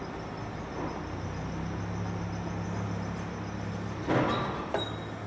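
Handling noise from the speedometer gear puck being worked and keyed into its slots at the scooter's front wheel hub: a short metallic scrape about four seconds in, a sharp click, and another brief clatter near the end. A steady low hum runs underneath.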